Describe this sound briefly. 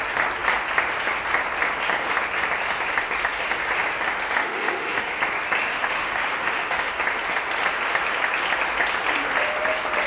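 Audience applauding.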